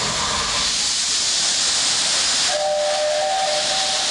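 Steam locomotive hissing loudly as steam blows from around its cylinders. About two and a half seconds in, its steam whistle joins with a steady two-note tone.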